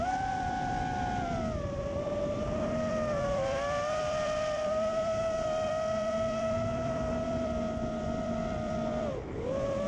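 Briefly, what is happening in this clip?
Motors and propellers of an FPV racing quadcopter, heard from its onboard camera: a loud whine whose pitch rises and falls with the throttle.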